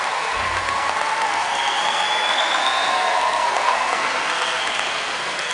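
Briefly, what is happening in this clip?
Audience applause in a concert hall with scattered cheering.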